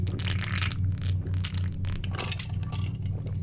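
A lawnmower engine running steadily: a low, pulsing hum with a few small clicks and rustles over it.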